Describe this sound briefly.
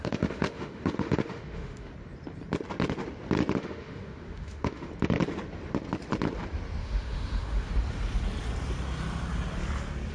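Fireworks display: repeated sharp bangs of shells bursting and launching, in clusters, over a low rumble.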